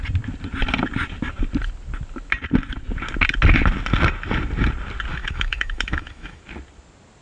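Close handling noise of a small camera being pushed and settled into loose dirt: scraping, crunching grit and knocks right on the microphone. It stops about six and a half seconds in, once the hand lets go.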